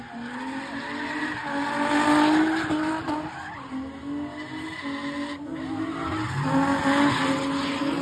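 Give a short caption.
Cars spinning donuts: engines revving up and down over and over, with tires skidding and squealing.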